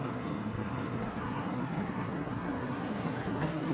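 Steady road traffic noise from cars driving along a wide multi-lane street, growing a little louder toward the end.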